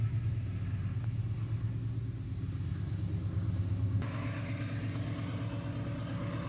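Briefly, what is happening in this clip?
GE diesel-electric locomotives (BB36-7 and U20C) running under power as the train passes: a steady low engine rumble.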